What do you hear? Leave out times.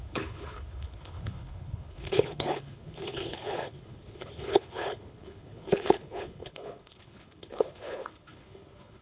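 Large kitchen knife cutting bell peppers on a wooden cutting board: irregular sharp knocks of the blade striking the board.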